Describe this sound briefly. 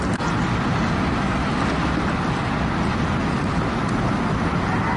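Steady outdoor background noise: an even low rumble with hiss, with a few faint clicks.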